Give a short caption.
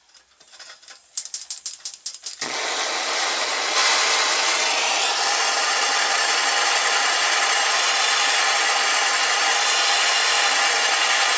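Plumber's gas blowtorch on a disposable canister: a quick run of clicks as it is lit.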